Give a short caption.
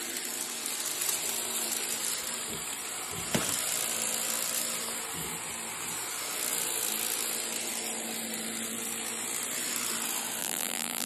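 Upright vacuum cleaner running steadily on carpet: a constant motor hum under a strong airflow hiss.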